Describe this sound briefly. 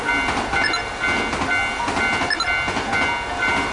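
Electric train passing over a level crossing: a loud rumble and rush of wheels on rails with regular clickety-clack, while the crossing's warning bell keeps ringing.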